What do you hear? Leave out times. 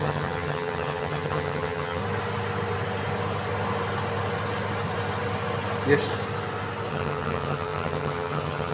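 Fan oven running, its convection fan giving a steady mechanical hum while food bakes inside.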